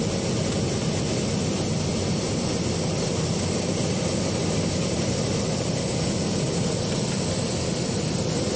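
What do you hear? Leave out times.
Single-engine propeller plane's engine and propeller droning steadily, heard inside the cockpit, with a thin high whine over it, as the plane descends on approach to land.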